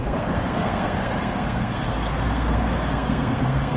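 Steady road traffic noise from cars and buses on a road, with a deeper low rumble through the middle as a heavier vehicle passes.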